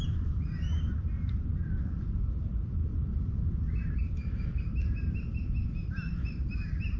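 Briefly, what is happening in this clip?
Birds calling.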